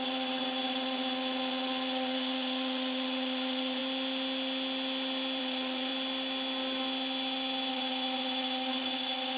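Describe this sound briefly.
DeWalt 611 trim router on a LowRider 2 CNC, spinning a 1/8-inch single-flute bit at a low dial setting while it slots HDPE at 5.2 mm depth: a steady whine with the hiss of the bit cutting plastic, unchanging throughout.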